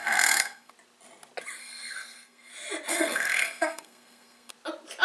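A young woman laughing and making silly noises with her voice, in four short bursts with pauses between them.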